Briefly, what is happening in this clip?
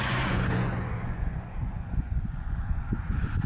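Wind buffeting the microphone in uneven low gusts. Vehicles pass on the highway.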